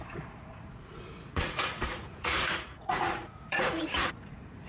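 A wire-mesh cage trap and a stainless steel food bowl clattering as they are set down in a car's cargo area: a run of rattling metal clanks starting about one and a half seconds in and stopping a little after four seconds.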